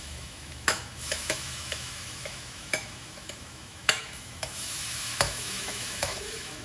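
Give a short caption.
Carrot paste sizzling in a hot iron kadai as a spoon scrapes it out of a bowl and stirs it in the pan.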